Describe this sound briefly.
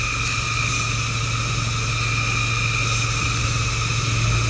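Steady high drone of forest insects over the low hum of a Ford Escape SUV's engine as it crawls down a dirt trail.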